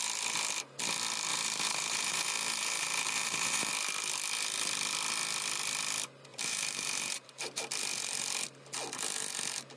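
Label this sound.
impact wrench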